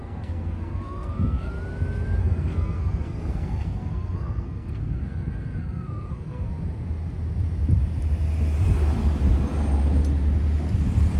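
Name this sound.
traffic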